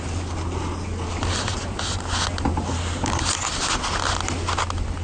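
Irregular sharp clicks and scrapes close to the microphone, clustering from about one and a half seconds in, over a steady low rumble. This is handling and water noise on board a kayak.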